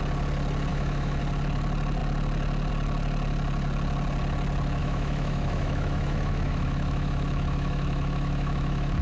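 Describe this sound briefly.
TYM T254 compact tractor's three-cylinder diesel engine running steadily and loud.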